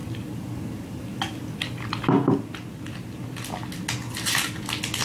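A few sharp clicks, the two loudest close together about midway, then steady crinkling of a Hi-Chew candy wrapper as a strawberry piece is unwrapped.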